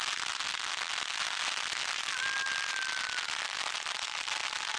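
Ground fountain fireworks spraying sparks with a steady crackling hiss. A brief, faint high whistle sounds about two seconds in.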